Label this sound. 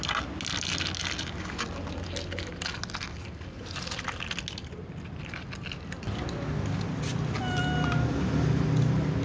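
cat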